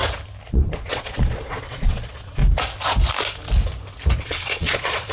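A mail package being opened by hand: packaging crinkling, rustling and tearing in irregular bursts, loudest about three seconds in.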